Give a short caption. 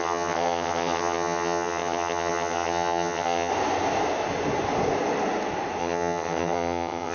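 JR East E235 series electric multiple unit running past on the rails.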